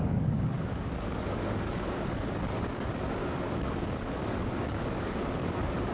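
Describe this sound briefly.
Steady in-flight noise of aircraft engines and rushing air, an even rushing sound with a faint steady tone in it.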